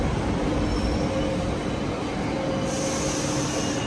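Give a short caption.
Double-deck electric commuter train pulling into the platform.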